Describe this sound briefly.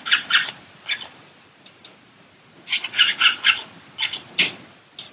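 Sanding stick rubbed in quick short strokes over a small plastic model-kit part, in several separate bursts with short pauses between, taking moulding flash and paint off the part.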